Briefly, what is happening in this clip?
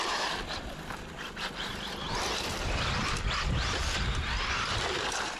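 Brushless electric motor of a 1/10 Tamiya XV-02 RC rally car whining, rising and falling in pitch again and again with the throttle as it drives a dirt track.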